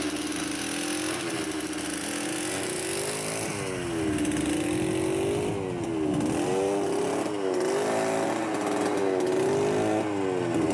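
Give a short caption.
Small engine of a lure-coursing machine running continuously, its speed rising and falling again and again as the lure is pulled ahead of the running hounds.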